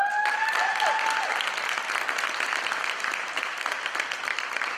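Audience applauding and cheering, with one high whoop that rises in pitch right at the start.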